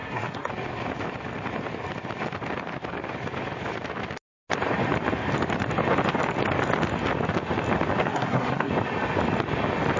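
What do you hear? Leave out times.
Indian Railways passenger train running at speed, heard from an open coach doorway: a steady rush of wind on the microphone over the train's running noise.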